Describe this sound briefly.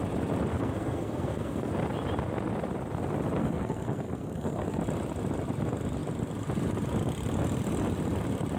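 Motorcycle running at road speed with wind buffeting the microphone, a steady rushing noise with the engine underneath.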